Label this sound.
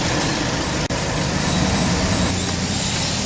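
machine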